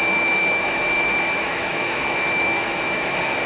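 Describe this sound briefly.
Handheld leaf blower running steadily at full output, a constant rush of air with a steady whine over it, blowing a gust of about 60 km/h of airflow.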